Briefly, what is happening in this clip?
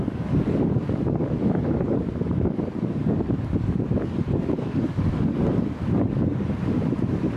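Gusty wind blowing on the microphone, a rough low rumble that swells and eases, over the wash of choppy sea waves.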